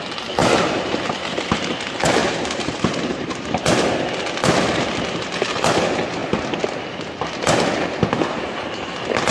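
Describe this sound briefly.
Aerial fireworks bursting.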